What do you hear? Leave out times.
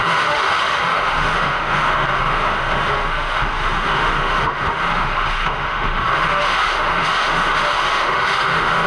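Demolition derby car's engine running hard and revving, heard from inside the stripped cab, with scattered knocks and metal scrapes.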